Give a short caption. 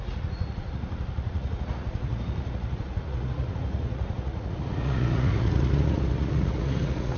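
Motorcycle running while being ridden along a town street, with a steady low rumble of engine and wind noise.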